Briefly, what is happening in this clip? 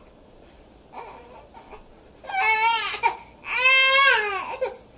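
Infant vocalizing.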